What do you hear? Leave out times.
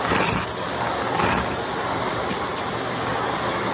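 Vacuum cleaner running through a hose and crevice tool, sucking up sequins, confetti, beads and fluff, with scattered clicks and rattles of debris going up the hose.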